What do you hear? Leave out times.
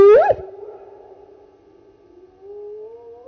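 Spotted hyena whooping.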